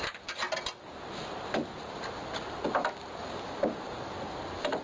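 Hammer striking nails into wooden deck-railing spindles: a quick run of taps about half a second in, then single strikes roughly a second apart.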